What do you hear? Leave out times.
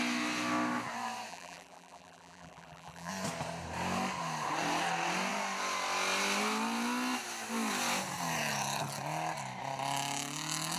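Alfa Romeo 33 racing cars' flat-four boxer engines revving high as several cars pass one after another, the pitch climbing and dropping at each gear change, with quick throttle blips on downshifts later on. The sound dips or cuts off briefly a few times between passes.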